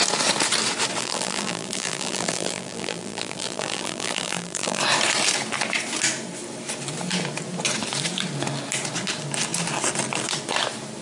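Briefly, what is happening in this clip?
Sheets of patterned design paper crinkling and crackling as hands fold and press them, working a sunk fold into an origami basket's base.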